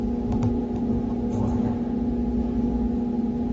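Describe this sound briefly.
Woodworking jointer running with no board on the cutterhead: a quiet, steady motor hum.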